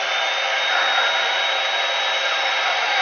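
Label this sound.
vacuum cleaner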